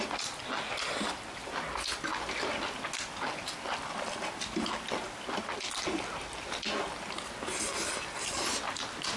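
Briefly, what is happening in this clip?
A person eating close to the microphone: chewing and biting food, with many irregular crunches and clicks.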